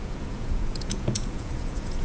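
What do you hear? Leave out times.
A few faint, scattered clicks of small plastic speed-cube pieces being handled and wiped clean.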